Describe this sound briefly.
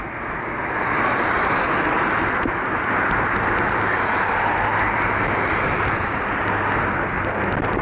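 Road traffic passing alongside while a bicycle rolls over paving slabs and path, with a steady rumble and hiss.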